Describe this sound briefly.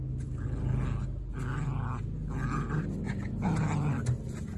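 Border terrier growling in play while shaking and biting a cardboard box, with the box knocking and scraping.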